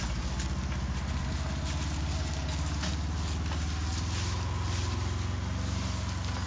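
Engine of a Polaris side-by-side UTV running steadily at low speed while it pulls a round hay bale in a bale unroller, with faint crackling of dry hay and leaves.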